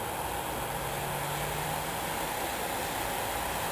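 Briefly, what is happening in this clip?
Steady rushing background noise.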